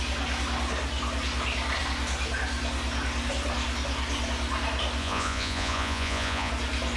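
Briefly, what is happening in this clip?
Steady rushing noise with a low hum under it and a few faint light ticks.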